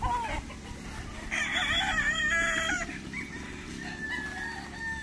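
Gamecock rooster crowing once, about one and a half seconds in, with fainter crowing from other roosters further off.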